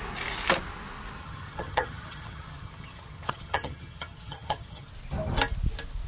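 Scattered light clicks and taps, about eight over several seconds, as a petrol hose from a roadside hand-operated pump is held in a motorcycle's open fuel tank filler during refuelling.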